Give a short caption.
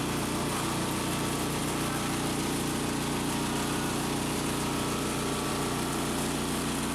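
Multi-purpose chopper-shredder-grinder running steadily, its motor and spinning blades giving a loud, continuous machine drone.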